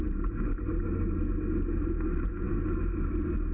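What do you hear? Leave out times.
Motorcycle engine running at road speed, its pitch rising several times as it accelerates, over a steady rumble of wind and road noise.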